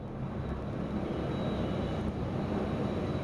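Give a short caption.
Vehicle driving through town streets, with engine and road noise as a steady rumble.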